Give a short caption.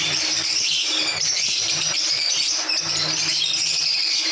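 A flock of caged lovebirds chattering nonstop with shrill overlapping chirps and twitters.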